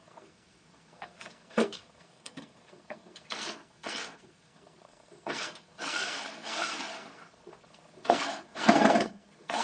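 Cordless drill driving screws into a wooden mounting board in three short runs, the motor whine rising and falling as the screws go in. The last run is the loudest, with a few light clicks between the runs.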